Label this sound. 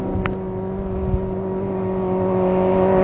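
race car engine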